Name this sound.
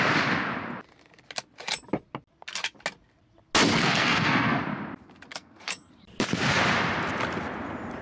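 rifle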